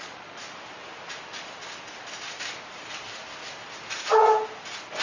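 A dog barks once, a short bark about three-quarters of the way through. Around it are faint crinkles of a plastic sheet being handled, and near the end the plastic crinkles louder as it is lifted off a folded corn-masa empanada.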